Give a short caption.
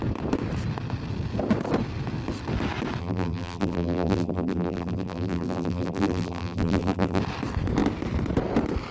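Aerial fireworks display.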